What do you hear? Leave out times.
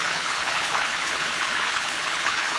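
Pieces of meat frying in hot oil in a nonstick frying pan: a steady sizzle with fine crackling, and light scrapes of a spatula turning the pieces.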